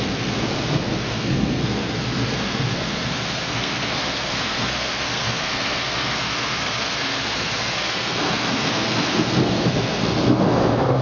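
Steady rain falling in a thunderstorm, with thunder rumbling that swells about nine and a half seconds in.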